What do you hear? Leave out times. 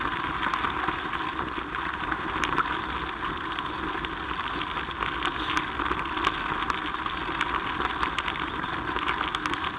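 Mountain bike riding down a rough dirt and gravel track, heard through the camera on the ride: a steady rumbling ride noise with frequent small clicks and rattles from the bumps.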